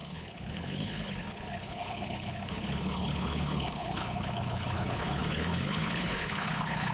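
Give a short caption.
Lifted VW Golf Mk4 estate's engine revving up and dropping back several times as the car drives over a muddy mound, getting louder as it comes closer.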